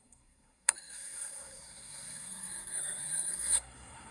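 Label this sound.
dog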